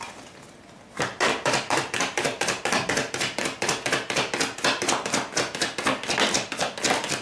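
A deck of tarot cards being shuffled by hand: a rapid, even run of card flicks and taps, about five or six a second, starting a little under one and a half seconds in.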